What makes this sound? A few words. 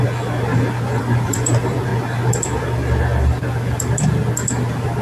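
computer mouse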